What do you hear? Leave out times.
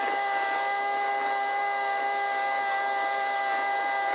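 Long-tail boat's engine running under way, played back sped up so its drone is high and whiny.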